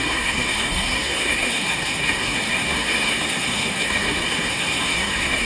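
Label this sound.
river rapids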